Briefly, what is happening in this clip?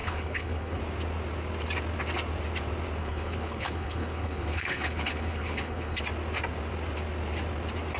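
Scattered light clicks and taps of drawing tools (pencils, a steel ruler and calipers) being picked up and set down on a workbench, over a steady low hum.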